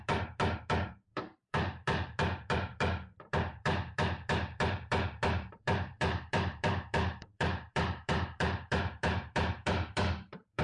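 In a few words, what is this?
hammer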